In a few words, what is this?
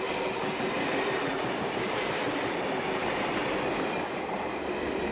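steam train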